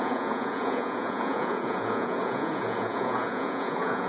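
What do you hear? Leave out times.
A 1¼-horsepower garbage disposal running steadily, churning and circulating a large batch of margarita mix and ice through a homemade cooler-and-drum machine.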